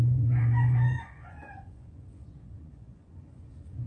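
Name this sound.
rooster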